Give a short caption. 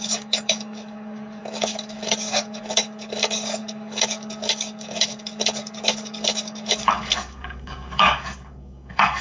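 Chef's knife cutting through a bunch of string beans on a bamboo cutting board: a quick run of crisp snaps and taps.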